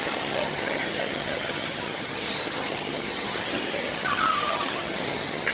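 Electric RC race cars with 17.5-turn brushless motors running on a dirt track: high-pitched motor and gear whines rising and falling as the cars pass, over a steady hiss. A sharp click near the end.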